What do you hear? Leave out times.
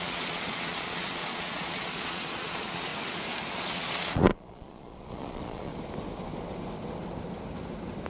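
Rushing water of a mountain stream, a steady hiss.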